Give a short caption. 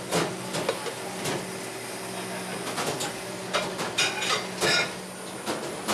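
Handheld kitchen blowtorch hissing as it caramelises sugar on crème brûlée ramekins, with scattered light clinks and knocks of ramekins and utensils over a steady low hum.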